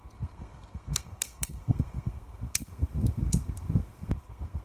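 Sharp plastic-and-metal clicks, about half a dozen spread irregularly, as a metal ring is fitted and turned inside a 3D-printed Beyblade Burst layer. Under them is a low, uneven rumble of fingers handling the parts.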